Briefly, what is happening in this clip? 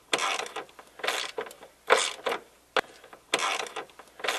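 Hand ratchet wrench tightening the bolts of a parking brake lever assembly.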